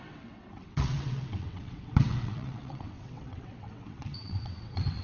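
A volleyball being struck during a rally: a sharp hit about a second in and a louder, sharper one just after two seconds, with a few fainter knocks after, echoing in a large hall.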